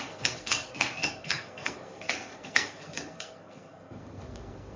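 Homemade prize wheel ticking as it spins and coasts down: the clicks come farther and farther apart and stop about three and a half seconds in.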